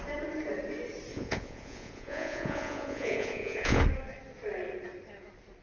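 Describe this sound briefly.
Passengers talking in a crowded, noisy train carriage.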